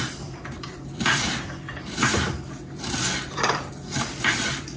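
Short sharp metal clicks and knocks, about a second apart, as a stainless-steel Browne hand-crank pasta machine is handled and its parts fitted together.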